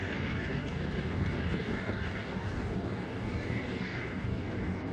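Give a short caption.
Amtrak Downeaster passenger train running past, a steady loud rumble of wheels on rail.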